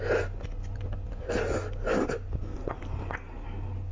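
Loud slurping as marrow is sucked from a braised beef marrow bone: several noisy sucking bursts in the first half, then two short sharp clicks near the end.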